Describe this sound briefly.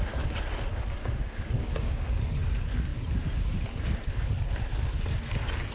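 Wind buffeting the microphone of a mountain biker on the move, a steady deep rumble.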